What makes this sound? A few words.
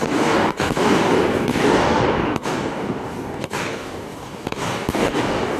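fireworks battery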